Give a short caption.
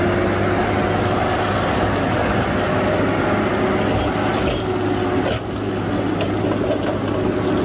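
Shantui bulldozer's diesel engine working under load, its pitch sagging.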